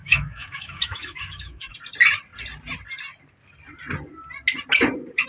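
Small cage finches giving short, scattered chirps and clicks, with a few louder sharp ones about two seconds in and twice near five seconds.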